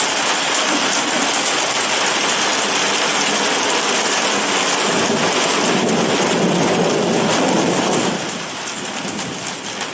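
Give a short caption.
Thunderstorm.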